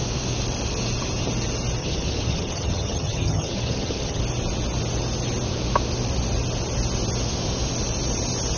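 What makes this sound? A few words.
insect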